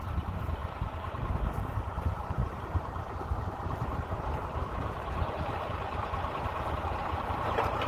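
Tractor engine running steadily as it pulls a Sunking tractor-mounted potato digger through the soil, the digger working along with it. The sound grows a little louder near the end.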